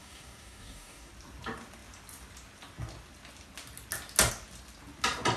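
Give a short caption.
Scattered taps and clicks of a knife and garlic cloves on a wooden cutting board while garlic is peeled and handled, a few sharp knocks.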